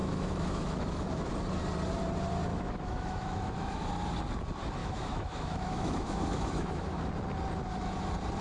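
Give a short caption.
Sodikart kart engine running at speed, its pitch rising and falling again and again as the revs climb on the straights and drop into the corners.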